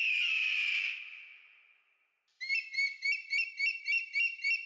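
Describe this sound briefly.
Bird-of-prey calls: a long scream falling in pitch.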